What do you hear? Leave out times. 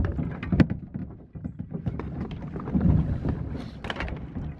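People wading through icy water, splashing and breaking thin ice, with repeated cracks and knocks of ice sheets and chunks.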